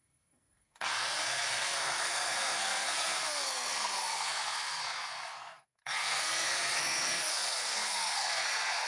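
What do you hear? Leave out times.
Freshly repaired corded electric drill drilling into a wooden strip, now working again.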